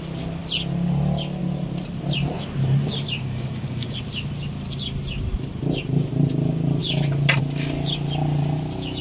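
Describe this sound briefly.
Small birds chirping, short high calls over and over.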